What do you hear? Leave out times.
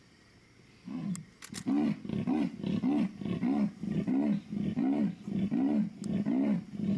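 A female leopard gives her sawing call, the leopard's roar.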